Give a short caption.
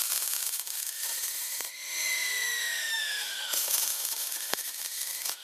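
A run of metal-shop work sounds on a steel smoker.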